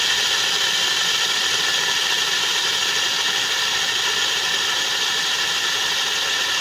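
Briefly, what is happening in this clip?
Three-armed fidget spinner whirring steadily on its centre bearing, growing gradually quieter as it spins.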